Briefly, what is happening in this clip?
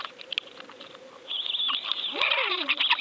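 Underwater sound picked up by a camera in a waterproof housing hanging on a fishing line: a faint steady hum with a few sharp clicks.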